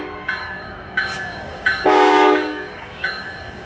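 A train horn sounds one short blast about two seconds in, the loudest sound here. A locomotive bell rings steadily around it, with a strike about every 0.7 s.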